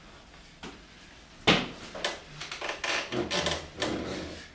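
Performers moving on stage: one sharp knock about one and a half seconds in, then a run of softer knocks and rubbing.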